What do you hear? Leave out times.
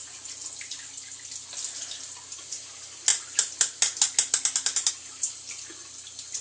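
Bathroom tap running steadily into the sink.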